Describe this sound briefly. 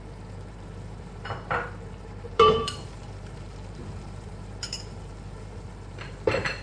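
A wooden spatula stirring and knocking against a metal pot of onions, garlic and tomatoes cooking in oil, over a steady low sizzle. There are a handful of knocks.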